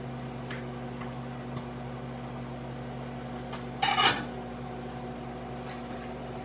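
Microwave oven running with a steady hum while it heats food, with one brief louder noise about three and a half seconds in.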